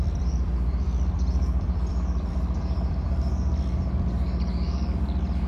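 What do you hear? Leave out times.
A motor running steadily with a low, even hum that holds unchanged throughout.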